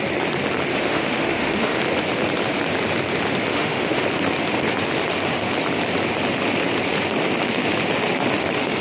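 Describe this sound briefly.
Steady rain pattering, a dense hiss full of small drop clicks.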